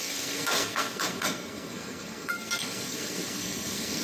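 A metal spoon clinking and tapping against a pan or spice cup as chilli powder is added: four quick knocks about a second in, then two or three lighter taps a second later. A steady hiss lies underneath.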